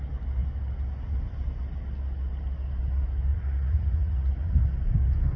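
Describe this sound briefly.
Wind buffeting the microphone outdoors: a low, uneven rumble that swells and eases.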